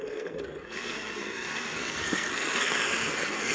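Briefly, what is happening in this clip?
Kyosho Blizzard RC snowcat's electric drive running, with a steady whine from its motors and gearboxes as the tracks churn through snow.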